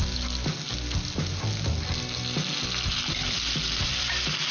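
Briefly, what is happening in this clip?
Cauliflower florets and potato cubes frying in oil in an aluminium kadhai, sizzling steadily while a metal spoon stirs them, with scattered clicks of the spoon against the pan.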